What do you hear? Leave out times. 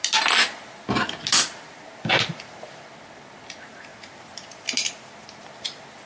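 Scattered clicks and small metallic clinks of screws, hardware and a hex key being handled while the two 3D-printed halves of a Voron Clockwork2 extruder are screwed together.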